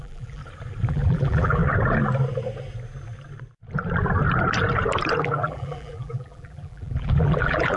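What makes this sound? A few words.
bubbles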